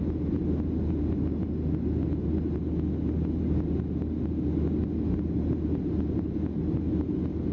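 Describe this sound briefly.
Steady engine and airflow noise inside the cabin of a Boeing 737-800 in flight, heard as a deep, even rumble from its CFM56 turbofans with no change in level.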